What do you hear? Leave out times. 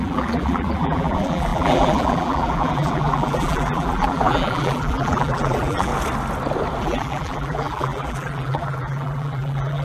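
Kayak paddle strokes: the blades dipping and splashing in calm water, with water gurgling along the plastic hull and a few light knocks of the paddle. A steady low drone runs underneath.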